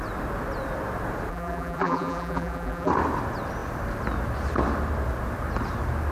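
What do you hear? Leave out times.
Tennis ball struck back and forth by rackets in a rally on a hard court.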